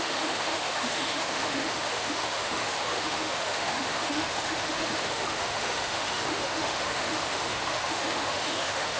The sound of a river, including some background sounds like birds. The river is medium in size with a good amount of force, but not the most furious river in the world. The water was rushing over stones. Recorded in Australia, and looped in REAPER.
Have a sound request?